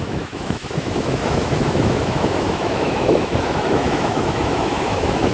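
Small ocean waves breaking and their foam washing up over a sandy beach, a steady hiss of surf, with wind buffeting the microphone.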